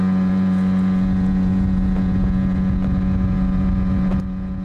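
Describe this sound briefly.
Boat motor running at a steady speed, one even engine note with no change in pitch.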